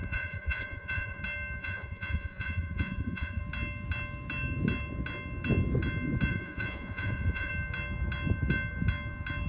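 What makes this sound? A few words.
crossing bell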